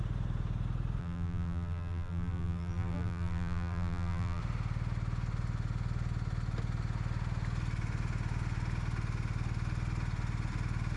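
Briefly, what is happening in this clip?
A motor vehicle engine running steadily.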